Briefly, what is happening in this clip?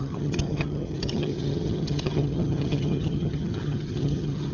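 Mountain bike riding along a dirt singletrack: a steady low rumble of knobby tyres rolling over dirt, mixed with wind on the microphone, and scattered sharp clicks and rattles from the bike.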